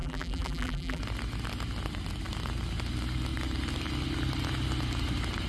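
Land Rover Discovery 300Tdi's 2.5-litre four-cylinder turbodiesel engine labouring up a slippery mud hill, its note rising around the middle and getting louder as it approaches. Crackling clicks are scattered throughout.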